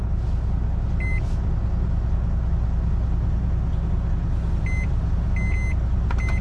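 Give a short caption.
Microwave oven being loaded and set: a little clatter as the food tray goes in.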